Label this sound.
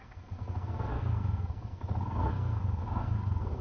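motorcycle engine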